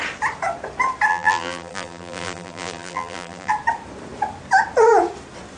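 Puppies yelping and whining: a run of short, high yelps, then a louder whine that falls in pitch about four and a half seconds in.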